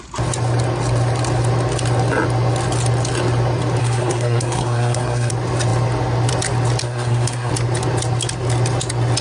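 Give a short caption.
Shovel scraping and knocking in wet dirt and broken concrete.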